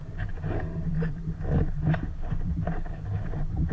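Muffled underwater sound: a steady low rumble of water with many irregular small clicks and knocks.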